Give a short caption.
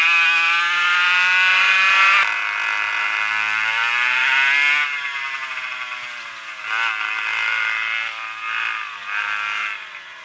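A pair of West Bend 820 two-stroke kart engines under racing load, the revs climbing on the straights and falling away into the corners.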